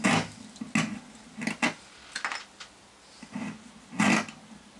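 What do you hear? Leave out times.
Scratchy crackles and pops from a Van der Molen amplifier as a noisy potentiometer is worked, a handful of irregular bursts over a faint steady mains hum: the sign of a dirty, worn pot track.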